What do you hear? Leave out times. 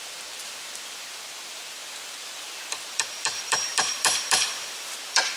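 Hammer blows driving nails into wooden tree-pole fence rails.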